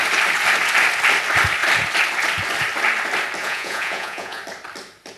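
Audience applauding in dense, steady clapping that tapers off and dies away near the end.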